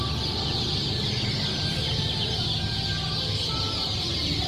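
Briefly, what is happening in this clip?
A large crowd of baby chicks peeping all at once.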